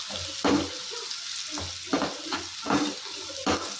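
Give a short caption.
Chopped onions sizzling in oil in a pan while a steel spoon stirs them, scraping and knocking against the pan in about a dozen irregular strokes over a steady frying hiss.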